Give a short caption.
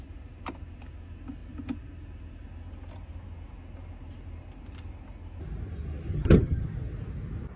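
Sounds of a car being handled.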